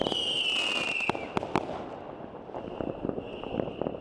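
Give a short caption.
Fireworks and firecrackers going off all around in a dense, continuous string of sharp bangs and crackles.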